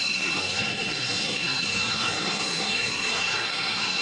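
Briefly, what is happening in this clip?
Harrier jump jet's Pegasus turbofan running at high power: a loud roar with a steady high whine.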